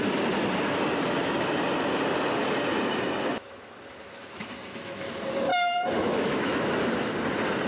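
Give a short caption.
French locomotive horns sounding over the steady rumble and wheel clatter of passing trains.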